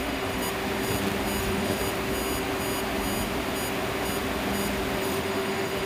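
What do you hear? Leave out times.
A steady electrical hum with a faint hiss from the running microwave test bench equipment, the klystron mount's cooling fan and power supply.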